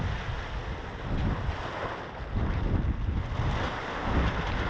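Wind buffeting the microphone in gusts, with a large plastic sheet flapping and rustling as it is pulled off a van.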